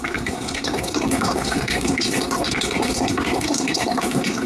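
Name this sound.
water stream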